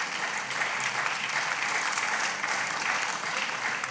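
Applause from the members of a parliament chamber, steady and then dying away near the end.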